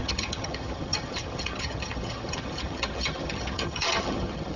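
Light metal clicks and taps of a valve spring compressor and its adapter being handled and fitted on its mounting bar over the cylinder head: a scattering of small clicks with a louder one about four seconds in, over a steady background hiss.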